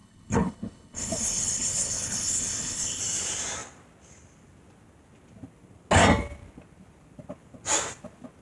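Trap-bar deadlift of 326 kg: a long hissing breath of about three seconds under the lift, then a loud thud about six seconds in as the loaded bar's plates touch the floor between reps, and a short sharp breath near the end.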